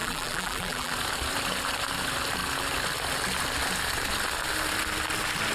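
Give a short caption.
Steady rush of water pouring out of an open PVC pipe outlet and splashing onto grass.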